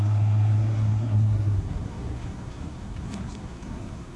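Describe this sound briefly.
A motor vehicle running close by.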